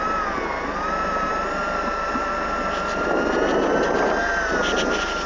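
A motor running steadily with a high, slightly wavering whine, with a louder rushing noise for a second or two in the middle.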